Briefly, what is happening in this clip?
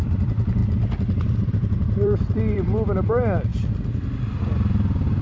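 ATV engine running steadily on the move.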